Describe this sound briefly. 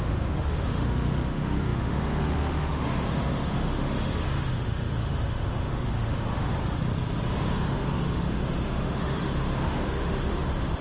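Motor scooter on the move along a road: steady engine and road noise.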